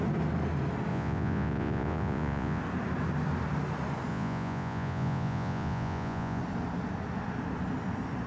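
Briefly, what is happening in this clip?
Jet engine noise from a departing Airbus A320-200 climbing away after takeoff, a continuous rumble that slowly fades as the airliner recedes.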